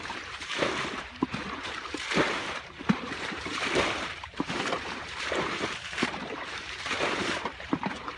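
Muddy water sloshing and splashing as it is scooped up in a bucket and a basin and poured out onto the bank, over and over, in irregular splashes about once a second: a small pond being bailed out by hand.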